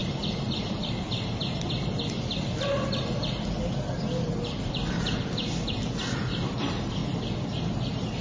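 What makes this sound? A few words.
animal call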